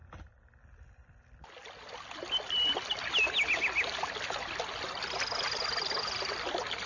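A small desk fan running quietly for about two seconds, then wetland ambience: water trickling with birds chirping in short rising and falling calls, and a thin high whistle later on.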